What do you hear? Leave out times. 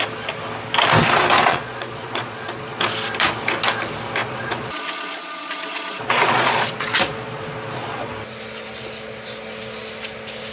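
Epson EcoTank inkjet printer printing a page.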